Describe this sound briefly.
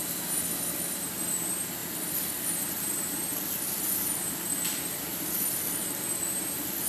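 Narrow-web drum slitter rewinder running steadily, its motor humming and rollers whirring as film is slit and wound onto rows of cores on the rewind shafts. Faint high-pitched whistles come and go over the steady noise.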